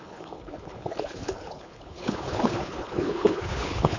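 Flowing river water with splashing, growing louder and more broken about two seconds in.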